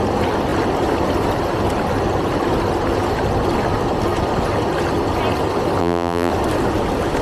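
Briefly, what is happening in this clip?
River tour boat's engine running steadily, with the wash of water along the hull.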